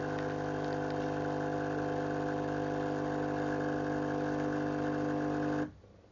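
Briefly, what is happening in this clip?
Gaggia Brera espresso machine's vibratory pump humming steadily while it pushes water through the coffee puck to extract a single shot.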